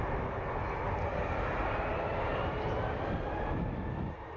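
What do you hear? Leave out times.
Jet engine noise from an Airbus A350's Rolls-Royce Trent XWB engines during its landing roll: a steady rushing noise with a faint whine that rises slowly in pitch.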